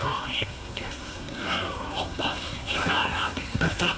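A man whispering quietly, with a few sharp clicks scattered through.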